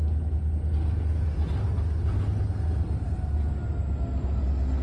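Loud, steady rumble and rattle of a freight train's ballast hopper cars rolling past close by, wheels on rail. In the second half, steady engine tones join in as the trailing diesel locomotive comes alongside.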